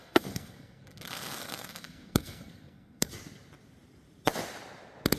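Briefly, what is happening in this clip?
Aerial fireworks launching and bursting overhead.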